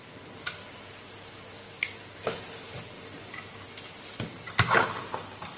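Scattered small clicks and knocks from hands handling a bare instrument-cluster circuit board and its jumper wires, with a louder short cluster of knocks a little after four and a half seconds in.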